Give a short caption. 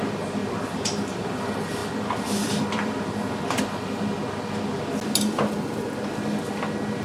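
Light, scattered clinks of metal spoons against stainless steel pots and bowls while noodle toppings are served, over steady kitchen background noise.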